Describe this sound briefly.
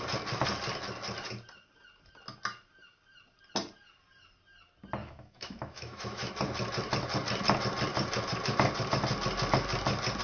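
Singer 201K hand-crank sewing machine stitching through leather.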